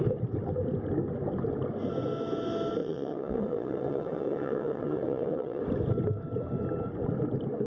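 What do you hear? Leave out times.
Scuba regulator breathing heard underwater.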